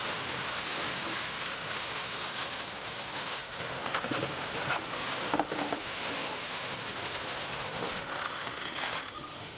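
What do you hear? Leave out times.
Batter-coated food deep-frying in hot oil: a dense, crackling sizzle like heavy rain, with a few sharp pops.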